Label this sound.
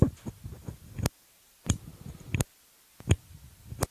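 microphone switch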